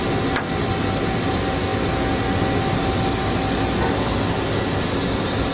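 Steady machinery noise of a plant floor, an even hiss and rumble from running equipment, with a thin steady whine that stops about three and a half seconds in and a single click about half a second in.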